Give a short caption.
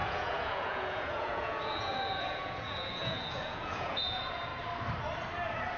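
Basketball dribbled on a hardwood gym court, with a few short high sneaker squeaks and indistinct voices of players and spectators echoing in the large hall.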